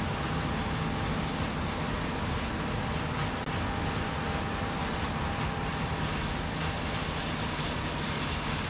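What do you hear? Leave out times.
Steady, loud motor noise with a few faint held tones that drift slightly in pitch, running without a break.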